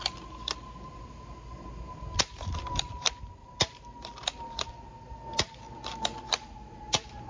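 Sharp, irregular clicks and snaps from a Bug-A-Salt Black Fly 3.0 salt gun being handled and fired, about a dozen of them, with the loudest coming about 2.2, 3.5, 5.2 and 6.5 seconds in. A steady high tone that slowly drops in pitch runs underneath.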